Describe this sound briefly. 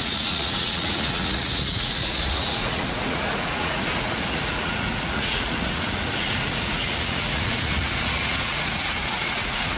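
Italian FS class 625 steam locomotive 625.177 passing close, tender-first.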